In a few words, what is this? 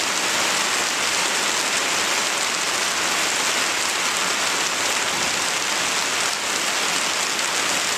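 thunderstorm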